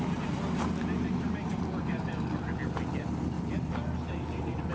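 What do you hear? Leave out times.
A Chevrolet Corvette V8 idling steadily, a low even rumble that holds its pitch without revving.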